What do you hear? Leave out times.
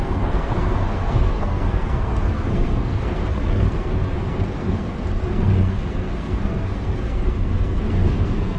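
Steady low rumble of a bicycle ride over sidewalk paving: wind on the action camera's microphone mixed with tyre and frame vibration.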